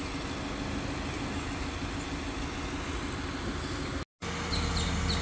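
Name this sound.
crane engine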